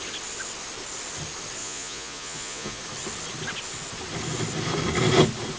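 Crickets chirping in a steady high pulse, about three chirps every two seconds, with a few faint bird chirps. A louder rustling builds near the end and peaks sharply just before it stops.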